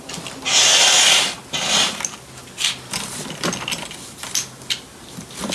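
A hand air pump pushes one stroke of air through its hose into a kayak's small deck-lift chamber: a rush of air about a second in, lasting about a second, and a shorter puff just after. Then faint clicks and rubbing as the plastic hose connector is handled at the valve.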